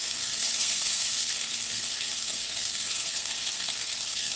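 Chicken wings and eggplant wedges sizzling steadily as they fry in hot oil in a frying pan.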